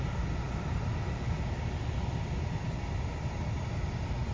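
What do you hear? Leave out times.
Airbus A380 taxiing at close range: the steady roar of its four jet engines at taxi power, with a faint high whine on top.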